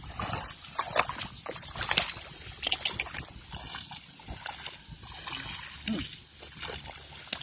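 A water buffalo moving through a flooded, muddy rice paddy, its steps sloshing and splashing irregularly in mud and water. A short low call comes about five and a half seconds in.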